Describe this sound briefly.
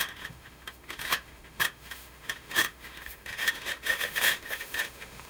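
Small metal objects handled and knocked together: a quick, uneven run of light clinks and rattles, some with a brief ringing tone.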